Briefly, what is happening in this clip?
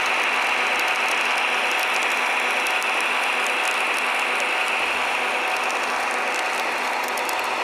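Electric motor and gear drive of a radio-controlled model construction machine running steadily.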